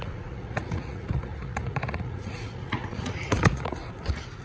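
A few faint, scattered clicks and knocks from handling, over a low steady hum.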